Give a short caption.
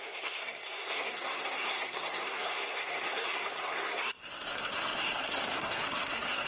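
Workshop machinery running.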